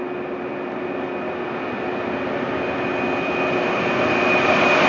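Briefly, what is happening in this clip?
Yellow on-track maintenance machine approaching and passing close by.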